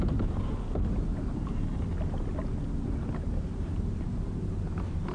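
Kayak under way on the water: a steady low rumble with faint water noise and a light knock about half a second in.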